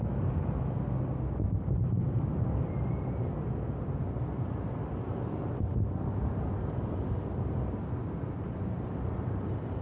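Distant fireworks bursting over a steady low rumble: a thump at the start, a quick cluster of booms about two seconds in, and a pair about six seconds in.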